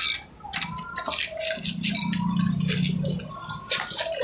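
Fishing reel drag clicking in quick, irregular runs as a hooked barramundi pulls line off the spool.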